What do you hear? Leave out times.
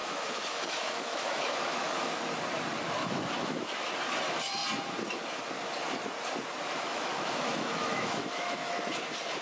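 Long-reach demolition excavator at work: its engine and hydraulics run steadily with a whine, over the crunching and grinding of concrete being pulled down, with sharp knocks now and then.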